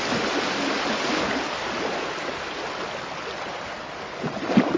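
Beef stew with a thick sauce bubbling as it boils in a pan, a steady soft hiss of simmering with a few sharper pops near the end.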